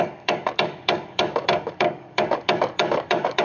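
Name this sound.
hammer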